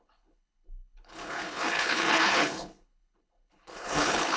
Soundscapes > Indoors
Drilling holes in the wall No. 1
I wanted to relax after work, but my upstairs neighbor decided it was the perfect time to drill holes in the wall... I made the best of it and recorded the sound instead. Recorded with a Zoom H1n and Movo X1-Mini.
indoor, neighbor, drilling, H1n, Zoom, noise, wall, MovoX1mini